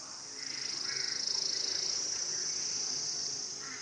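A steady chorus of insects buzzing at a high pitch with a fast pulsing texture, growing louder about half a second in.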